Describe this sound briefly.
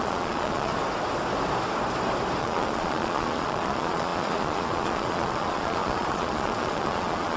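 Powerful rain on a tin roof, a loud, steady, unbroken rush of water.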